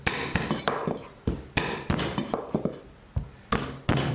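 The flat of a Chinese cleaver slapping down on pieces of peeled ginger on a wooden cutting board, smashing them. About a dozen sharp thumps at an uneven pace, some in quick runs of two or three.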